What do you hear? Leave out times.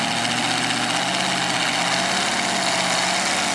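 Supercharged engine of a two-wheel-drive pulling truck running at high revs under load as it drags the weight-transfer sled.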